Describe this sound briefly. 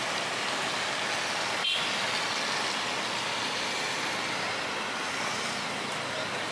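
Jet engines of a taxiing Qatar Airways Airbus A330 running at low power: a steady rushing noise with a faint whine that slowly shifts in pitch.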